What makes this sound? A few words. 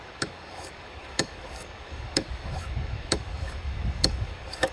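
pistol handling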